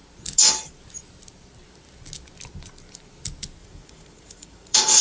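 Kitchen handling sounds at a stovetop pan: a sharp metal-utensil scrape about half a second in and a few faint clicks, then a longer rubbing near the end as hands are wiped on a cloth.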